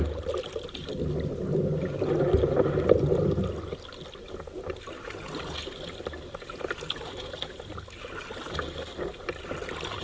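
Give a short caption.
Paddling a small boat on a river.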